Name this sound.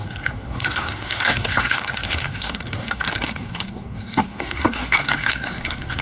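cat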